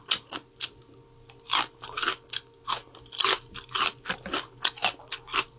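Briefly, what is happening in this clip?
A person chewing crunchy raw vegetables and fruit close to the microphone: a rapid, irregular run of crisp crunches, with a few louder bites scattered through.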